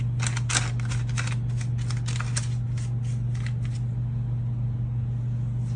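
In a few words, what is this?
pastry brush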